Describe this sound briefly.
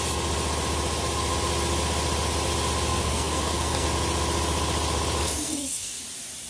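Neiko 31207A HVLP mini gravity-feed spray gun hissing steadily as it sprays paint.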